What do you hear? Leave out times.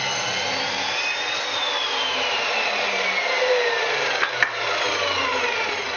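A few clicks and knocks.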